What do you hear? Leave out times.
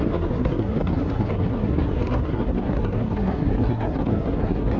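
Heavy wind buffeting the microphone as a Porsche 718 Boxster GTS is driven at track speed. Its engine note sits faintly beneath the wind, rising and falling in pitch.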